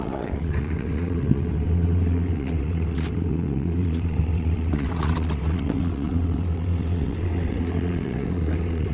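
An engine running steadily, a low even hum, with a few faint crackles of dry alfalfa hay being handled.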